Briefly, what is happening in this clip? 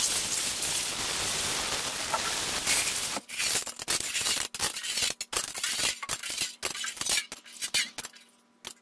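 Tap water running into a stainless steel bowl as chickpeas are rinsed by hand.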